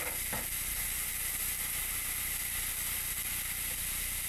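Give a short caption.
Steaks searing on a ribbed cast iron griddle pan: a steady sizzle of meat frying in its marinade.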